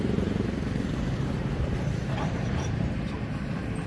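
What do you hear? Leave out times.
Kobelco SK200 hydraulic excavator's diesel engine running under working load as the arm digs through grass and soil, its steady drone swelling and easing several times with the digging, with scattered faint knocks.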